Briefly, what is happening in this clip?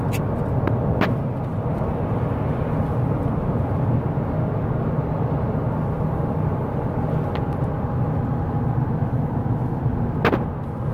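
Steady road and engine noise inside a moving car's cabin, with a few sharp clicks.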